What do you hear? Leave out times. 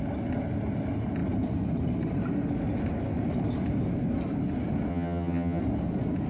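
H0-scale model tram running along its track close by.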